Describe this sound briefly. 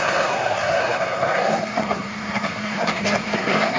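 Oster countertop blender running, puréeing onion, garlic and chili in warm water. Its motor hum steps to a different pitch several times as the speed setting changes.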